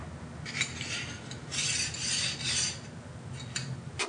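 9-inch Mauser vernier caliper being reassembled: its steel slide scraping along the beam in a few short metal-on-metal strokes. Near the end a fast, even scrubbing starts.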